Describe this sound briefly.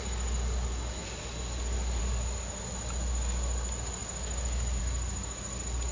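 Insects drone steadily and high-pitched.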